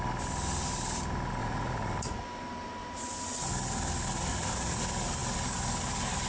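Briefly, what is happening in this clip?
Airbrush spraying red paint, its air hissing in stretches and cutting off between passes.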